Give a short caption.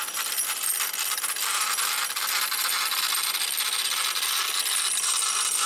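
Wilesco radio-controlled live-steam model traction engine running and driving on concrete: a fast, steady metallic clatter and hiss from its small steam engine, drive chain and metal wheels.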